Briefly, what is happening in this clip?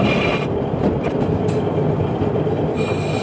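Metal lathe spinning a car's brake disc rotor while the cutting tool faces its braking surface, which is worn rough.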